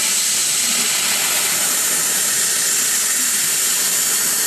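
HT-1325 CO2 laser cutting machine cutting through sheet metal: a loud, steady, even hiss from the assist-gas jet at the cutting head.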